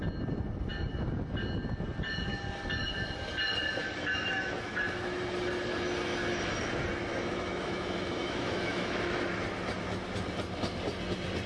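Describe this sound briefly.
A diesel-hauled train passing, its wheels clacking over rail joints.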